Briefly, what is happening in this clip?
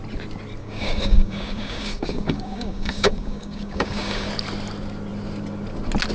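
A bass boat's electric motor hums steadily.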